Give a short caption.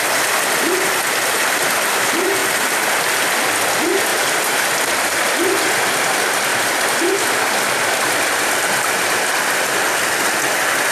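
Heavy rain pouring onto a flooded dirt street, with muddy runoff rushing steadily.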